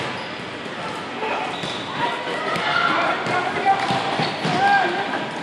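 Echoing din of a large indoor sports hall: scattered children's voices and shouts, with repeated thuds of balls bouncing, a louder shout about four and a half seconds in.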